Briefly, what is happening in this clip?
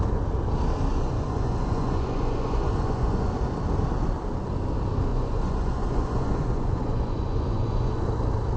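Sport motorcycle engine running steadily at low road speed, heard from the bike's own mounted camera.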